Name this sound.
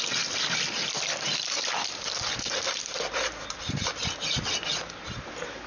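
scraping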